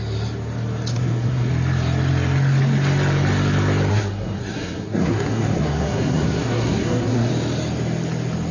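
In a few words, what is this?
vehicle engine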